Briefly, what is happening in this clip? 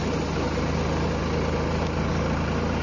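Farm tractor engine running steadily as the tractor drives along, heard from the driver's seat.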